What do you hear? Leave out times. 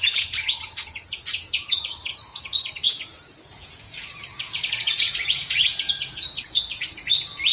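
Birds chirping in repeated bouts of rapid, high twittering.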